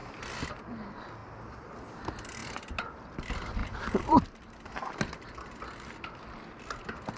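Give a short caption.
Mountain bike ridden along a dirt trail: tyres running over dirt and stones, with the chain and frame rattling in quick clicks.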